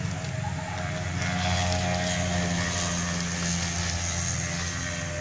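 Steady drone of a small engine running at an even speed, with a few faint clicks.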